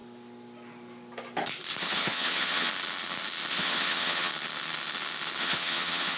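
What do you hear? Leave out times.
MIG welder arc crackling and buzzing as a bead is run on steel, laying down the weld with little spatter.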